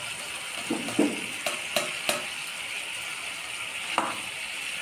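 Curry sizzling in a non-stick pan while a spatula stirs it, knocking and scraping against the pan a handful of times.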